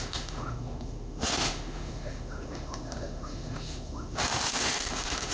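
Clear plastic bag around a jersey crinkling as it is handled, with one sharp tap about one and a half seconds in and loud, sustained crinkling in the last two seconds.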